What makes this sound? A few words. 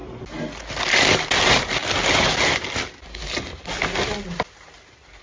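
plastic bag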